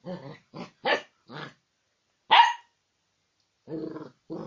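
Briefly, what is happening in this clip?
Old English Sheepdog (bobtail) puppy barking and growling again and again at its own reflection in a mirror: quick runs of short barks broken by a few brief pauses.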